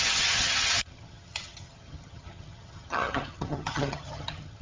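Hot oil sizzling in a stainless steel sauté pan, cutting off abruptly about a second in. A few light clicks and knocks follow in the second half.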